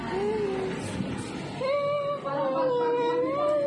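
A kitten meowing: a short cry that rises and falls, then a long, drawn-out wavering cry starting about halfway through.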